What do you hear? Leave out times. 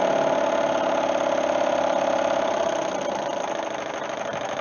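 Small oscillating (wobbler) two-cylinder steam engine, horizontally opposed and single-acting, of 5 cc, running fast on steam from a propane-fired boiler. It runs steadily, with a few short breaks in the sound.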